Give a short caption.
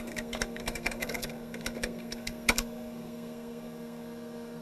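Typing on a TRS-80 Model 16B keyboard.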